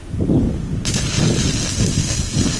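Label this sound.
welding arc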